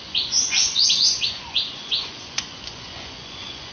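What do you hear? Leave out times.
A bird singing.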